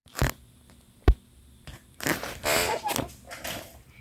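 Two sharp clicks a little under a second apart, then about a second and a half of irregular rustling and scraping, like handling noise on the phone or camera.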